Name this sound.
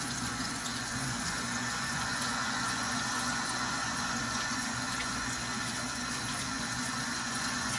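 water tap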